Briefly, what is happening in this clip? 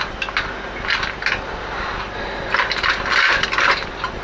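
Aluminium foil lining an air fryer basket crinkling, with scattered light clicks and taps as cooked potato stacks are lifted out by hand and set on a plate.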